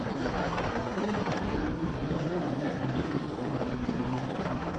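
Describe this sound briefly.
Royal Navy AgustaWestland Merlin helicopter's three turbine engines and rotors running loud and steady as it hovers low and sets down, with a steady low hum under the rotor noise.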